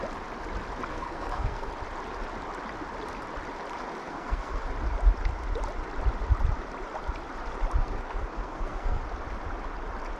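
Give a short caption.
River water flowing, a steady wash.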